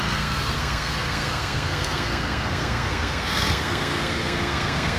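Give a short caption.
City street traffic: a steady wash of passing cars and engines.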